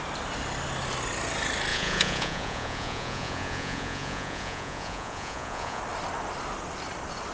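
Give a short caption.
Steady outdoor street noise heard while riding a bicycle.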